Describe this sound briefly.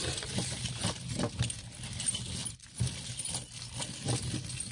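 A tangled bunch of beaded necklaces and metal chains jangling and clinking as it is lifted and handled.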